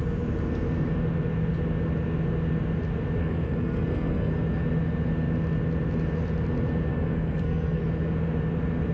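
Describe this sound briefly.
Airliner cabin noise in cruise: the steady drone of the turbofan engines and rushing airflow, with a low hum and a thin high whine held at one pitch.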